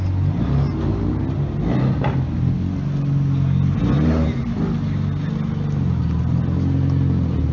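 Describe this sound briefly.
Engines of lowered sports cars running as they drive slowly out one after another, with repeated blips of throttle revving up and dropping back.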